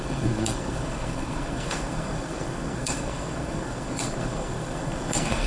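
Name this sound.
computer mouse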